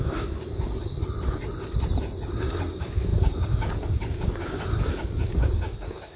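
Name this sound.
insects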